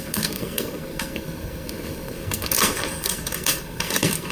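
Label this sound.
utility knife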